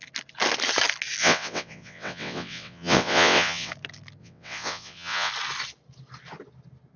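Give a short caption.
Baseball card pack wrappers being torn open and crinkled by hand, a long run of irregular crackling rustles as the cards are pulled out.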